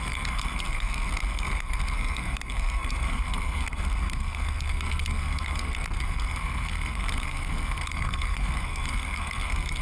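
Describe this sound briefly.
Truck driving along a road at speed: a steady low rumble of engine and road noise, with frequent small clicks and rattles.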